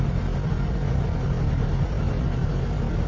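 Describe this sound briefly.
Steady low drone of aircraft engine and rotor noise, heard from inside the cabin.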